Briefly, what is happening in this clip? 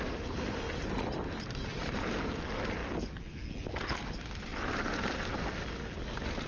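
Wind buffeting the microphone and a mountain bike's knobby tyres rolling over loose dirt and gravel at speed, with the rattle of the bike picked up through the handlebar-mounted camera. It is a steady, heavy rumble that eases briefly a couple of times.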